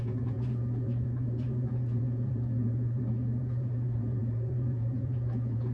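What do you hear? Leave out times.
A steady low room hum throughout.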